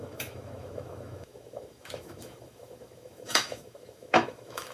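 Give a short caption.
A wire whisk stirring thick brown gravy in an enamelled pot, scraping and clinking against the pot, while a utensil also stirs a pot of boiling noodles. Sharp clinks come through the stirring.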